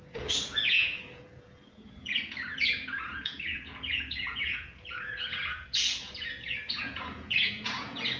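Budgerigars chirping and chattering: a loud call about half a second in, then a run of quick chirps and warbles from about two and a half seconds in that eases off near the end.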